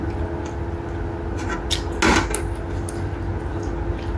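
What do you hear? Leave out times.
Eating by hand at a table of plates and bowls: scattered light clicks and knocks of fingers and dishes.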